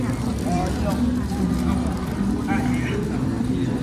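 Indistinct chatter of several visitors, children's voices among them, over a steady low hum.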